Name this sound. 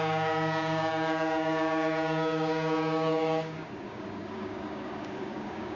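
train horn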